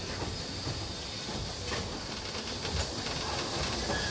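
Vale of Rheidol narrow-gauge steam locomotive working slowly: a steady hiss of steam with low beats of exhaust about once a second.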